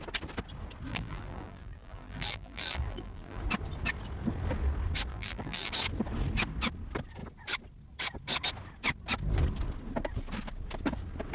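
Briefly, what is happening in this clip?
Irregular knocks, clacks and scrapes of particleboard wardrobe panels and shelves being handled and fitted together.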